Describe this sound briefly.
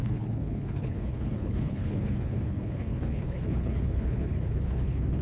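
Scania DC13 inline-six diesel of a Scania K440IB coach running under way, heard from inside the passenger cabin as a steady low drone whose pitch drifts slightly up and down.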